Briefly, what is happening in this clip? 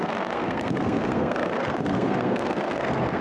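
Aerial firework shells bursting in a dense, unbroken barrage, with countless sharp bangs and cracks running together into a steady loud din.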